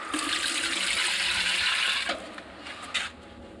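Cloudy juice lees, the settled solids from the bottom of a stainless steel wine tank, gushing out of a tank outlet into a plastic measuring jug. It runs in a steady rush for about two seconds, then stops.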